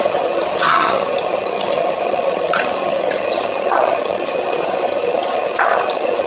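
Wooden spatula stirring thick tomato and ground-turkey sauce in a stainless steel sauté pan: quiet wet squelching, with a few short louder knocks or slaps of the spatula, one about a second in, others near four and six seconds.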